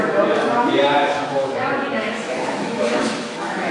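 Indistinct conversation of several people talking at once in a large room.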